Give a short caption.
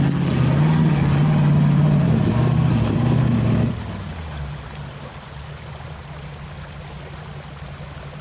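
V8 engine of a modified Land Rover Defender working hard as the truck crawls over rocks, revving up and down.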